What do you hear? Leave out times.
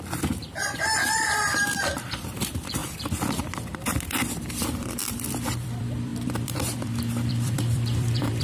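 Hands and a knife cutting packing tape and tearing and handling a paper-wrapped cardboard parcel, with scattered clicks, crinkles and rustles.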